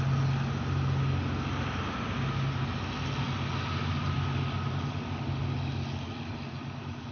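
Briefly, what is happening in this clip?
Passenger train coaches rolling past on the rails, with a steady low hum under the wheel noise. The sound fades steadily as the train draws away.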